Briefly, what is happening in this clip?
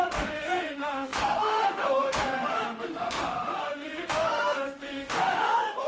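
A group of men chanting a noha together in a loud, sung lament.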